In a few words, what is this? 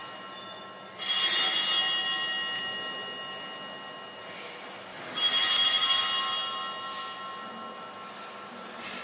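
altar bell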